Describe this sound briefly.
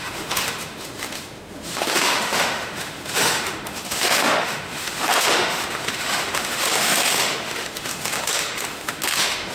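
Plastic sheeting being peeled off a truck's body and balled up, crinkling and rustling in irregular bursts.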